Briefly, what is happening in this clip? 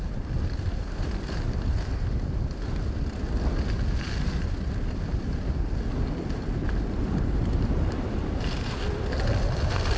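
Wind buffeting a body-worn camera's microphone during a downhill ski run: a steady, loud, low rush that swells and eases at times.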